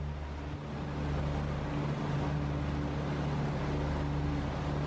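A sailing catamaran's inboard diesel engine running steadily under way, a low even hum, with wind noise over it; it gets a little louder about a second in.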